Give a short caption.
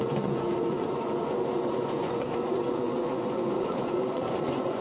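A 7¼-inch gauge miniature mining locomotive running, heard from its cab: a steady drone of motor and wheels on the rails with a constant hum.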